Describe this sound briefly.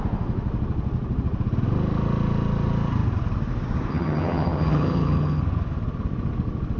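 Honda Navi scooter's 109 cc single-cylinder engine running under way.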